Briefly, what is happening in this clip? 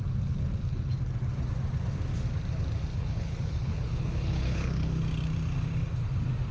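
Motorcycle engine idling at a standstill: a steady low rumble.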